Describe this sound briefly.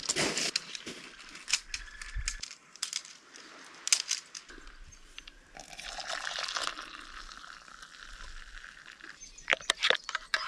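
Things being handled up close: scattered clicks, crinkles and rustles.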